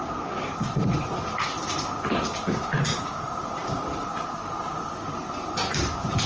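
Scattered light knocks and rattles, about six over a few seconds, as a cat moves in and out of the gap of a wooden sliding door. A faint steady tone runs underneath.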